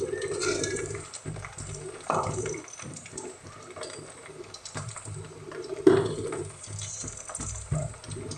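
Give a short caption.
Chicken pakodi pieces deep-frying in hot oil in a steel kadai, the oil bubbling and crackling steadily.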